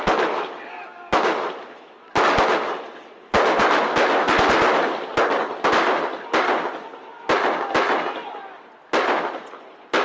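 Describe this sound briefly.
Guns firing blank rounds: a dozen or more loud shots at irregular intervals, some in quick clusters, each ringing out with an echo.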